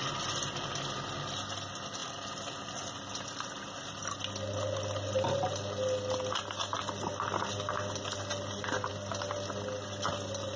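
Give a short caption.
A plastic sauce pouch crinkling as it is squeezed out into a steel pot, the thick kurma sauce squelching and dripping out.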